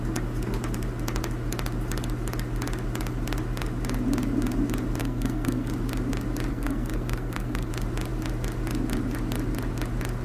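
Homemade rotary switch turning on a fresh battery: its rotor contact clicks each time it strikes one of the hard-drive bearing rollers and pulses the coils. The clicks start sparse and uneven and quicken into a steady run of about four to five a second as the rotor speeds up.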